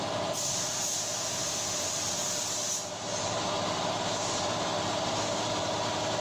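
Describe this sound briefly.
Compressed-air spray gun hissing steadily while spraying a lacquer top coat onto a wooden door.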